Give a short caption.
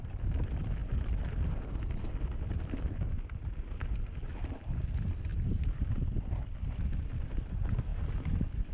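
Mountain bike riding fast down a rough dirt and gravel trail. Wind buffets the microphone, mixed with the rattle and clatter of the bike and its tyres over loose stones.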